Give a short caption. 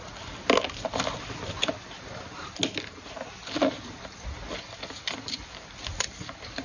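Sweet tamarind pods being handled and cracked open: many small, irregular cracks and crackles as the brittle shells break.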